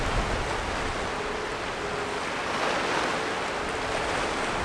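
Steady rush of wind and river water, with gusts buffeting the microphone and a faint on-and-off hum underneath.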